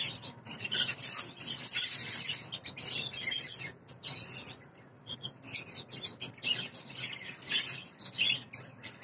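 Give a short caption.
Masked lovebirds (green personata) chattering: a near-continuous stream of rapid, high-pitched chirps.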